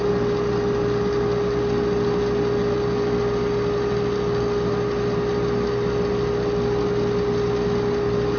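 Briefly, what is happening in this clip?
Bandsaw running steadily with a constant hum.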